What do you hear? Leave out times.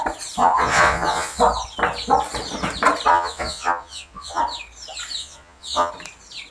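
Poultry clucking in short repeated calls, with scattered clicks and rustles in between.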